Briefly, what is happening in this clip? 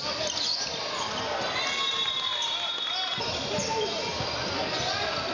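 A basketball bouncing on a hardwood gym floor during play, with the voices of players and spectators echoing through a large hall.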